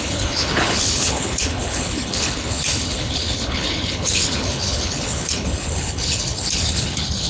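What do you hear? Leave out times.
Hobby servo motors of a small 8-servo biped robot whining as it walks.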